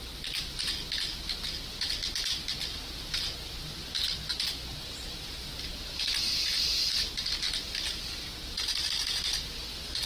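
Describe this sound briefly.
Computer keyboard being typed on in irregular bursts of keystrokes with short pauses between them.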